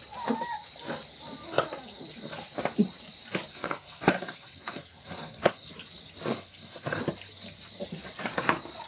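Piglets feeding from a plastic dish: scattered short clicks and knocks of eating and of the dish being nudged, with the sharpest about two and four seconds in. Behind them, an insect chirps steadily in a high, rapidly pulsing trill, like a cricket.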